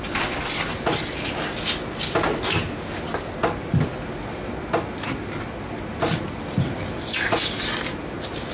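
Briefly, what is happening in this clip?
Hands peeling the tough skin off thread-sail filefish (kawahagi) fillets on a wooden cutting board: scattered small tearing, rubbing and tapping sounds at irregular intervals.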